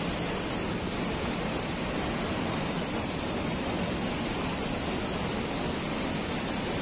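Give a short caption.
Floodwater pouring through the open spillway gates of a dam at full discharge: a loud, steady rush of churning white water.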